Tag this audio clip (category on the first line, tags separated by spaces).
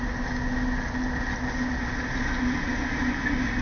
Soundscapes > Nature
phenological-recording soundscape data-to-sound modified-soundscape field-recording raspberry-pi weather-data natural-soundscape sound-installation nature artistic-intervention Dendrophone alice-holt-forest